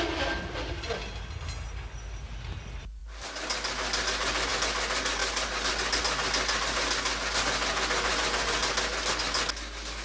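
Rail-yard noise with a freight wagon rolling, then, about two and a half seconds in, a louder steady rushing noise full of fine crackle that stops abruptly near the end.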